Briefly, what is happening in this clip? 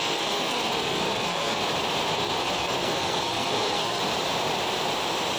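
Sea surf breaking on rocks at the foot of sea cliffs.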